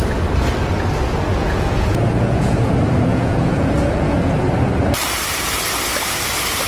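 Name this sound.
traffic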